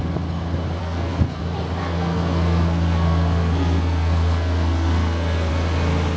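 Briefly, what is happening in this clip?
Miniature ride-on park train's small locomotive running with a steady low hum as it pulls past with its cars, with riders' voices over it.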